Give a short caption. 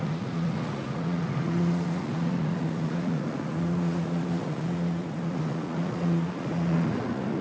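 Boat engines running low and steady over the rush of surf and wind at a rough inlet.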